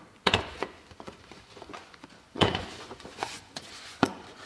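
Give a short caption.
Plastic engine cover of a Mercedes W205's 2.0-litre petrol engine being gripped and tugged off its mounts by hand: about four dull knocks and thunks of hard plastic.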